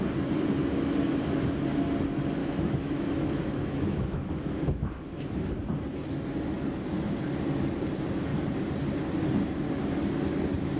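Stockholm Metro C20 subway car running, heard from inside the passenger cabin: a steady rumble of wheels on rail with a humming drive tone and a few faint ticks. The noise dips briefly about four and a half seconds in.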